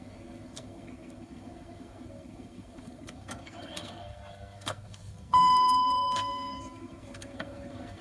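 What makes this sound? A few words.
diesel engine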